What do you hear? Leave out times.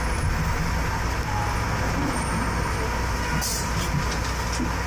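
City bus running along its route.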